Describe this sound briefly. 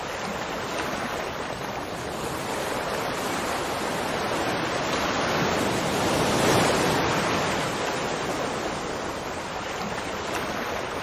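Ocean surf.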